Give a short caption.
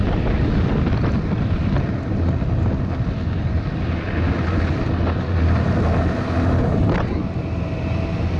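Snowmobile engine running steadily while under way, with a faint whine and wind buffeting the microphone.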